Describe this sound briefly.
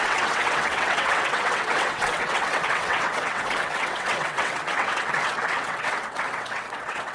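A large audience applauding steadily.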